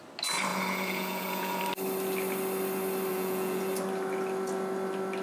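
Faema Faemina espresso machine starting its automatic pour-over cycle: its pump kicks in suddenly about half a second in and runs with a steady hum, with a brief dip and a shift in its pitch a little over one and a half seconds in, as hot water is pumped through the group head.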